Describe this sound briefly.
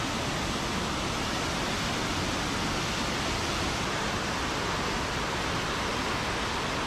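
Upper Falls of the Yellowstone River.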